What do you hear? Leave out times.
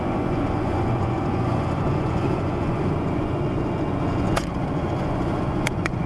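Steady in-cab drone of a semi truck's diesel engine and tyre noise while cruising on the highway, with a few sharp clicks later on.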